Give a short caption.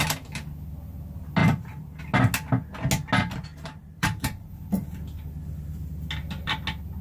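Plastic and metal toilet-seat mounting hardware being handled and fitted: scattered sharp clicks and knocks.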